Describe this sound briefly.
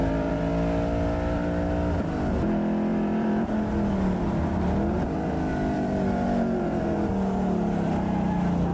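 A modified street car's engine, heard from under the front of the car, pulling hard. Its pitch climbs and drops several times.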